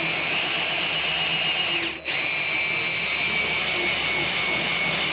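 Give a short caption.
Electric drill spinning an adjustable circle cutter through 1/8-inch hardboard, a steady motor whine over scraping cutting noise.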